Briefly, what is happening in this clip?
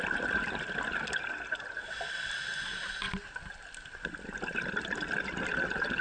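Scuba diver breathing through a regulator underwater: long stretches of gurgling exhaust bubbles alternating with three short hissing inhales.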